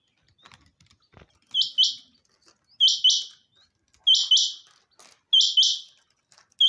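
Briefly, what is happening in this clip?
A quail calling.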